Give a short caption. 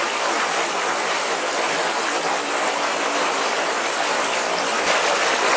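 Small, shallow stream rushing over rocks: a steady noise of running water.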